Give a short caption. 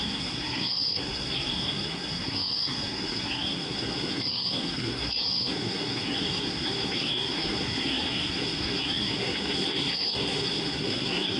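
Insects calling: a steady high-pitched trill.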